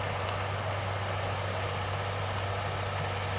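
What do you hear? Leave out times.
New Holland T7-210 tractor's six-cylinder diesel engine running steadily under load as it pulls a plough through the field.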